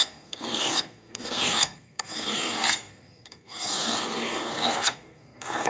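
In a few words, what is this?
file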